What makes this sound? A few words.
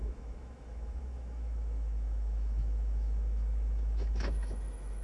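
car engine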